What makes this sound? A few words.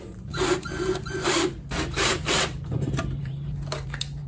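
drill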